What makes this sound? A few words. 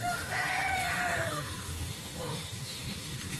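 rooster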